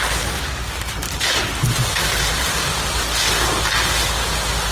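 Wet concrete being raked and worked by hand, giving a few short swishing, splashing scrapes, about one and a half seconds in and twice more near three and a half to four seconds, over a steady low rumble.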